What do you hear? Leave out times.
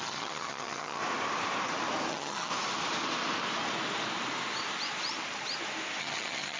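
Road traffic passing nearby.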